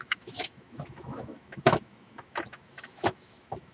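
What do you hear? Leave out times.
Paper and craft supplies being handled on a work table: rustling and scraping of paper with scattered clicks and taps, as a sheet of white card is laid down.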